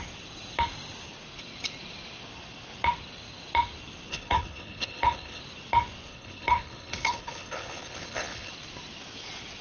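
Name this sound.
knocks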